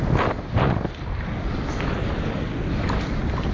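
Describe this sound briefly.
Wind buffeting an action-camera microphone on a moving mountain bike, over the rumble of tyres rolling on a dirt trail, with scattered knocks and clatters as the bike hits bumps.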